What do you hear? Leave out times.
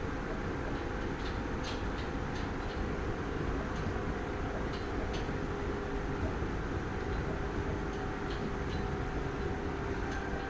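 Nagoya Municipal Subway 3000 series electric train running between stations. The whine of its armature-chopper traction control and motors comes through as several steady tones that drift slowly in pitch, over a constant rumble of wheels on rail with scattered clicks, some in small clusters.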